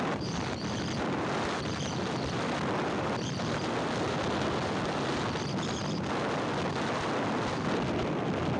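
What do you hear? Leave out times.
Wind rushing over the microphone of a camera on a moving motorcycle, a loud steady rush with the bike's engine and road noise beneath it.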